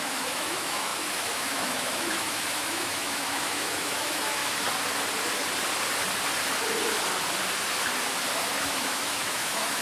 Hanuschgasse, Wien, Österreich - Schmetterlinghaus
visit of the Butterfly Greenhouse, Burggarten, Vienna.
25 January 2022